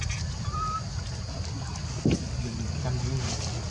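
Short animal calls, a brief whistle-like note and a few squawks, with one sharp knock a little past two seconds in, over a steady high-pitched drone of outdoor ambience.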